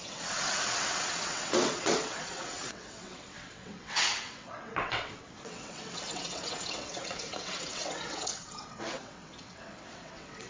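Water being poured into a pot of frying tomato stew base, with a steady hiss and splash for a couple of seconds. A few sharp knocks against the pot come in the first half. Later the stew crackles and bubbles as it heats in the added water.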